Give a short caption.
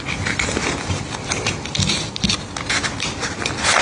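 Cellophane wrapper and cardboard box of a new Bicycle playing card deck being torn open and the deck pulled out.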